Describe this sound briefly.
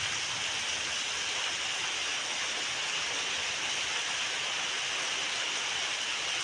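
Heavy rain falling steadily, with a stream of runoff pouring off a roof edge and splashing onto a wet concrete yard. The sound is an even, unbroken hiss.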